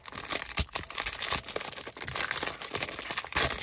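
Clear plastic wrapper crinkling and crackling irregularly as a stack of trading cards is worked out of it by hand, with the sharpest crackle near the end.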